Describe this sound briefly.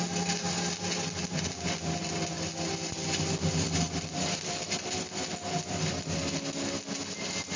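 Stick (SMAW) welding arc burning a 7016 electrode, crackling and sizzling continuously, over a steady low hum.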